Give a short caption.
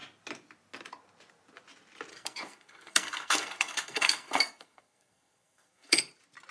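Rummaging through a cluttered desk drawer: metal tins, a glass jar of marbles and other small objects clink and clatter against each other and the wood in several bursts.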